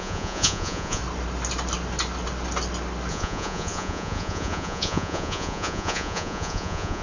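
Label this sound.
room tone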